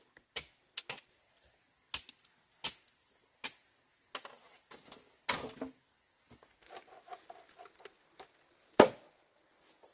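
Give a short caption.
Scattered sharp knocks and clicks.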